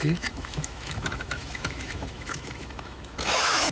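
A man sniffing cocaine up one nostril: one short, hissing snort of about half a second near the end, after a few faint clicks. It is too weak for the sniffer's companion, who at once calls for a harder inhale.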